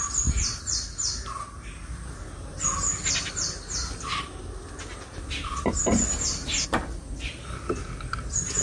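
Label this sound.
bird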